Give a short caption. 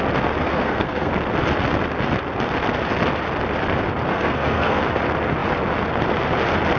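Loud, steady wind buffeting on the microphone of a moving motorcycle, with the bike's engine running faintly underneath.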